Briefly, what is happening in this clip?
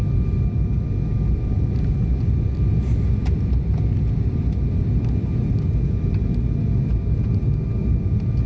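Steady cabin roar of a jet airliner in flight: engine and airflow noise heard from inside the cabin, with a few faint steady whining tones above the low rumble.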